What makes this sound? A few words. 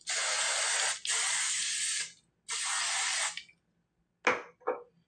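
spray can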